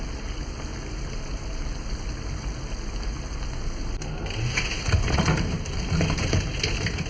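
Pork and sauce sizzling in a metal frying pan, a steady hiss, with a metal spatula scraping and clinking against the pan in the second half.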